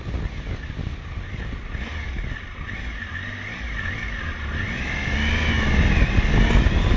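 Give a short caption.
Triumph Tiger 955i motorcycle's three-cylinder engine running on the move, with wind on the mirror-mounted microphone.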